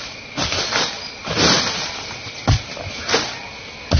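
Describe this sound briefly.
Bamboo shoots being chopped off with a blade: three sharp knocks with lighter ticks between them. Before the knocks there is rustling of leaves and undergrowth.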